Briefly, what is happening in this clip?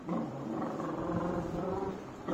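A man's voice imitating a train.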